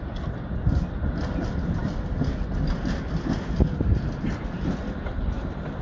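Tram wheels rolling over the rails and crossings of a tram junction: a steady rumble with many irregular clacks and knocks.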